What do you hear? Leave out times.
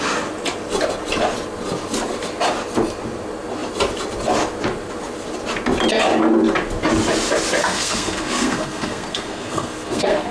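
A dog sniffing along a metal scent-detection board, nose at the holes, with scattered knocks and rubbing against the metal.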